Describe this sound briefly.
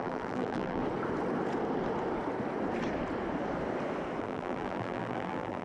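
Fast, rocky mountain trout stream rushing.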